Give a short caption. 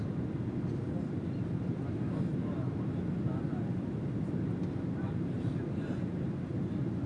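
Steady low rumble of a jet airliner's cabin, the engines and air system holding an even level throughout.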